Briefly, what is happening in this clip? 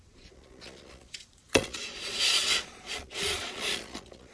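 Hands tearing apart a fruit loaf: the crust crackles and the crumb rips.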